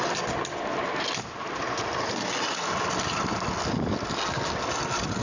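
Freestyle kick scooter's small wheels rolling over rough asphalt as the rider pushes along: a steady rolling noise with scattered clicks and knocks.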